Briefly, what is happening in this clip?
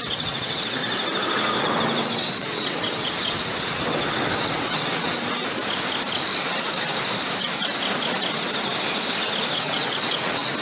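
Chorus of many insects singing outdoors.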